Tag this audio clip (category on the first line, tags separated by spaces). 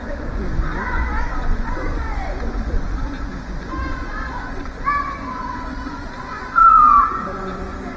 Soundscapes > Nature
nature raspberry-pi